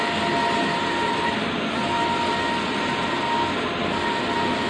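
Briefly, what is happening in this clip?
Stratojet Hawk wide-format inkjet printer running a print job: a steady mechanical whir.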